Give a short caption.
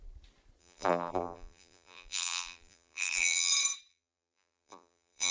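Dishware clinking and scraping as a ceramic plate is handled.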